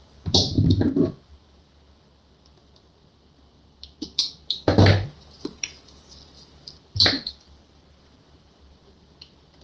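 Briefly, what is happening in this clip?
Irregular clicks, knocks and brief rustles of hands handling wires and plastic plug connectors above an e-bike's control board, with quiet gaps between.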